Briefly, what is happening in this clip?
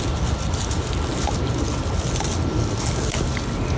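A dog gnawing on a stick.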